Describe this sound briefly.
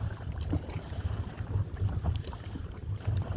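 Wind buffeting the microphone of a camera mounted on a stand-up paddleboard, over small waves lapping and splashing against the board.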